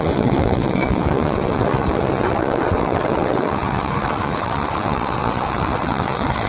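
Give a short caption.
Caterpillar hydraulic excavator's diesel engine running steadily under load as the machine dumps dirt into a dump truck, swings and digs.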